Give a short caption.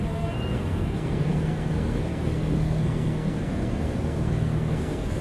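Steady city street traffic: a constant wash of road noise with the low hum of a heavy vehicle's engine idling, fading in and out.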